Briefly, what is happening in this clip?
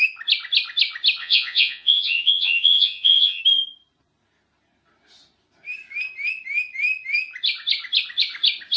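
Kutilang emas, a bulbul, singing.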